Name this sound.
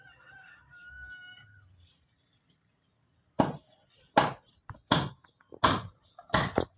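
knocking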